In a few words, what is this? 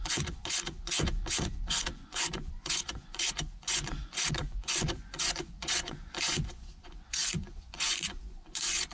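ratchet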